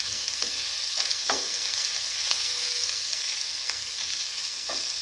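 Garlic-ginger paste sizzling steadily in hot oil in a wok while it is stirred with a wooden spatula, with a few light scrapes of the spatula against the pan.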